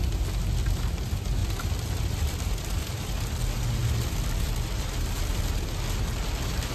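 Heavy rain with big drops pelting a moving car, heard from inside over a steady low road rumble.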